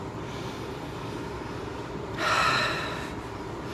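A woman taking one long sniff through her nose, about a second long, a little past halfway, smelling a scented wax sample.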